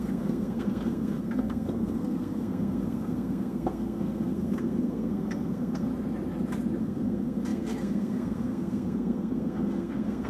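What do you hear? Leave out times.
Excavator's diesel engine and hydraulics running steadily, heard from inside the cab while the machine lifts and swings a concrete block on its hook.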